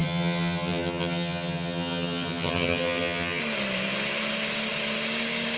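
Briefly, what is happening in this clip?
Super/Pro Stock pulling tractor's turbocharged diesel engine at full throttle hauling a weight-transfer sled.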